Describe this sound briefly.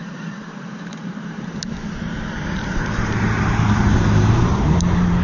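A road vehicle passing.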